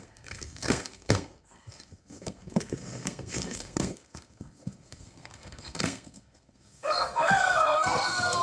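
Cardboard box flaps and packaging being opened and handled, with scattered rustles and knocks. About six and a half seconds in, a rooster crows once: a stepped call of about two and a half seconds that drops in pitch at the end.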